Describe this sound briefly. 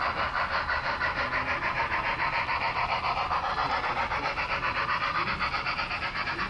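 HO-scale model train running along the track.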